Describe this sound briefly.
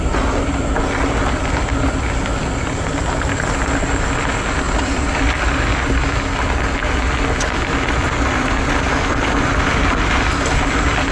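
Wind and road noise while riding a bicycle, with a steady hum underneath.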